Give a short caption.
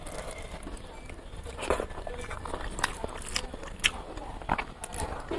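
Fingers mashing and mixing rice with egg curry on a plate, with chewing: soft squelches and scattered sharp clicks.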